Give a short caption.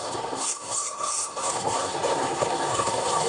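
Valve seat cutting machine running with a steady hum while its cutter machines a valve seat in a Volkswagen AP cylinder head.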